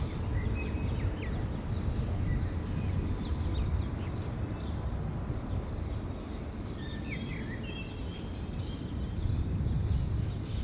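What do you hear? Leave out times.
Low, steady rumble of the B and S class diesel locomotives hauling a passenger train from a distance, with short bird chirps now and then over it.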